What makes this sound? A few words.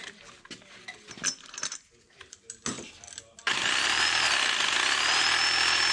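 power tool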